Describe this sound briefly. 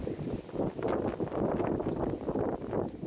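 Wind buffeting the microphone in uneven gusts, a rough low rumble that swells and dips.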